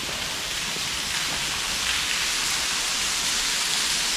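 Steady rain, an even hiss that grows a little louder over the few seconds.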